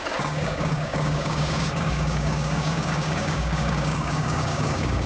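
Buell XB motorcycle's air-cooled 45-degree V-twin cranked on the electric starter and catching within about half a second, then idling steadily at around 1,250 rpm while still cold.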